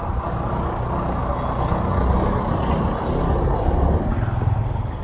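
Street traffic: vehicle engines running and passing, a steady low rumble.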